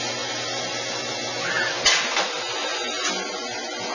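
Steady running noise of an automatic screw-driving cell's machinery, with a sharp click about two seconds in.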